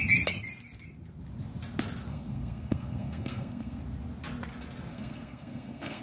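Batting-cage pitching machine giving a short high squeal as it throws a pitch, followed about half a second later by the sharp crack of a softball bat meeting the ball.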